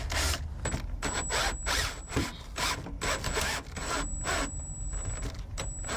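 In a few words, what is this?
cordless drill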